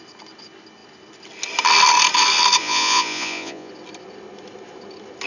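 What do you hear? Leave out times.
Wood lathe spinning a dry spalted maple bowl blank while a turning gouge cuts the outside: three short cuts with pauses between them.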